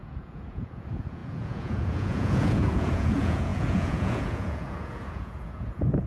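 A London Northwestern Railway electric multiple unit passing close at speed: a rush of air and wheel noise that builds, peaks about two and a half seconds in and fades away. The train's slipstream buffets the microphone, with a short burst about five and a half seconds in.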